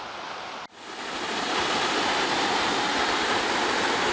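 River rapids rushing, a steady even noise of fast-flowing water. After a brief break about a second in, it comes back louder, builds for about a second, then holds steady.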